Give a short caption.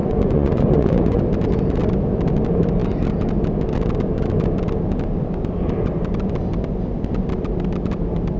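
Bus engine running and tyres on the road as the bus drives at a steady pace, a continuous, even sound concentrated in the low end.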